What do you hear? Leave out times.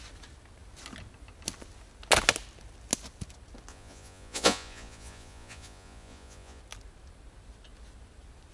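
Dry firewood being broken: a series of sharp wooden cracks and snaps.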